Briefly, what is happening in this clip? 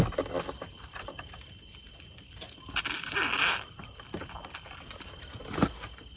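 Scattered sharp knocks and clicks at irregular intervals, about ten in all.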